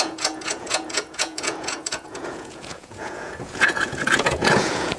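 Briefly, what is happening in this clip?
Hand-tool work on the metal frame of an attic stair.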